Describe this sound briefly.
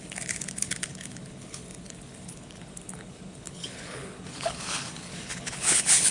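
A man chewing a bite of French dip sandwich close to the microphone.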